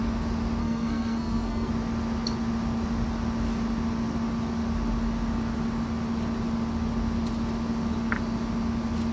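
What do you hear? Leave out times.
Outdoor air-conditioner condenser unit running with a steady hum, and a few faint clicks along the way.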